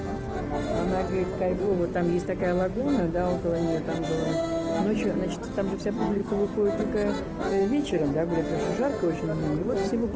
autumn, still there are a lot of people in the central street